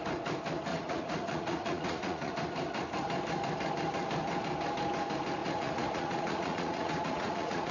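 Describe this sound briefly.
CNY E960 computerised embroidery machine stitching a design in embroidery mode: a fast, even needle clatter over the hum of its motor.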